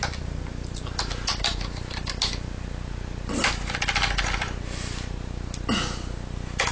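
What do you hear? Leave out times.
Computer keyboard keys tapped in several short bursts of clicks, as a word is typed into a search box and partly backspaced.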